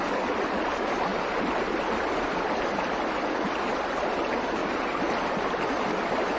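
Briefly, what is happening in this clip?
Steady rushing of a fast-flowing forest stream over a rocky bed.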